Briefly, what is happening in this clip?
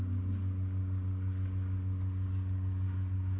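A steady low-pitched hum with a slight regular pulsing, unchanging throughout.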